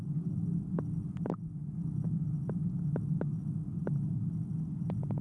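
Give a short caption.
Sound picked up underwater in a dog swimming pool.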